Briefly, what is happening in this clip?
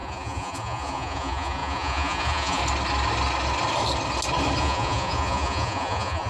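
A steady low rumble and hiss, like a motor running in the background, growing slowly louder.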